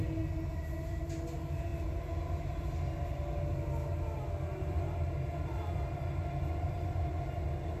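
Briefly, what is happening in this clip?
Electric Dubai Metro driverless train running along elevated track, heard from inside the carriage: a steady low rumble with a hum of several steady tones over it.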